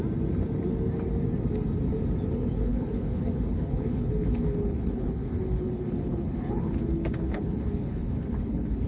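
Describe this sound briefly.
Jet airliner's engines heard from inside the cabin while taxiing.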